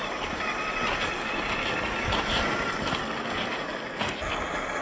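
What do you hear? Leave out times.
Scale RC crawler trucks driving over loose gravel: brushed electric motors and drivetrains whirring under the crunch of tyres on stones.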